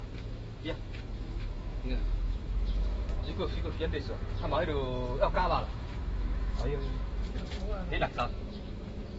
鎮安宮, 壯圍鄉新南村 - In the temple plaza
In the temple plaza, Traffic Sound, Driving a small truck selling produce and live everyday objects
Sony PCM D50+ Soundman OKM II
Zhuangwei Township, Yilan County, Taiwan, 26 July 2014